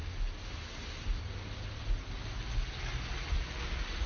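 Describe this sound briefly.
Heavy rain pouring down, a steady hiss of rain falling on wet surfaces.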